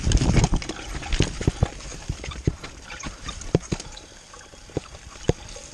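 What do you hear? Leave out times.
Mountain bike rattling down a rough dirt trail: irregular sharp knocks and clatter from the frame, chain and suspension over bumps and roots, over a low rumble of tyres and wind.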